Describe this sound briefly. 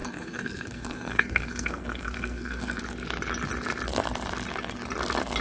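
A thin stream of water poured onto coffee grounds in a paper pour-over filter, a soft steady trickle and splash.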